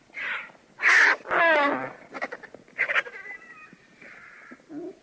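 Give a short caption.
Vultures calling: a loose series of short, harsh, raspy calls.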